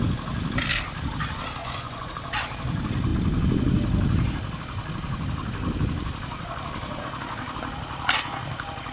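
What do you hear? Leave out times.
Small engine of a walk-behind double-drum vibratory roller running steadily while compacting fresh asphalt, its loudness rising and falling, with a few sharp clicks or knocks.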